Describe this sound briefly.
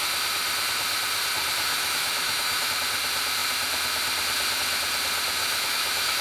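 Milling machine spindle running steadily, driving a disc gear cutter through a steel gear blank during gear cutting: a continuous machine hum with a bright hiss.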